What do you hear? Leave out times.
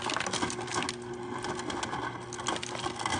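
Ice cubes from a Frigidaire refrigerator door dispenser clatter irregularly into a foam cup over the steady hum of the dispenser motor. The dispenser is delivering ice again now that its chute flap has been repaired.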